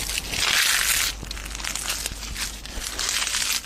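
Plant material being crumpled and rustled, with a louder crinkling rustle about half a second in, then quieter rustling broken by small sharp crackles.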